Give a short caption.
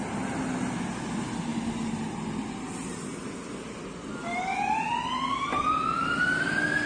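Fire engine's diesel engine running and growing louder as the truck pulls out and drives past.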